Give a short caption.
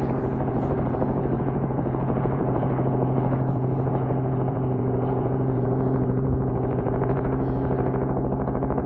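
Robinson R44 helicopter flying past overhead.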